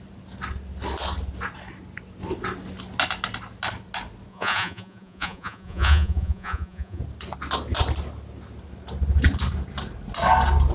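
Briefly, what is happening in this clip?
Hand knitting with metal knitting needles: irregular light clicks and taps as the needles meet and the stitches are worked, scattered all through.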